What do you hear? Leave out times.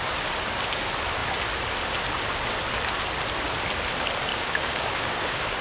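Steady falling rain: an even hiss of rain with occasional sharper drop ticks scattered through it.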